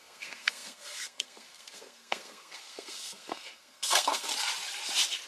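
Small metallic clicks and clinks of hands handling an engine oil drain plug with its new sealing washer, getting it ready to thread back in. A louder scuffing noise lasting about a second comes a little past three and a half seconds in.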